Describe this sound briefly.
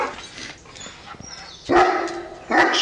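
Great Dane barking: a few deep barks.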